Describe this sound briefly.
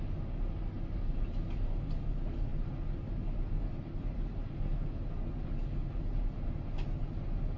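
Indesit front-loading washing machine spinning its drum with a steady low motor hum, held at a low spin speed because the load is unbalanced.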